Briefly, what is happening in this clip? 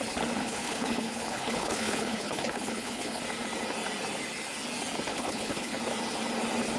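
Mountain bike riding along a dirt singletrack trail: a steady rush of tyre and wind noise with frequent small knocks and rattles from the bike.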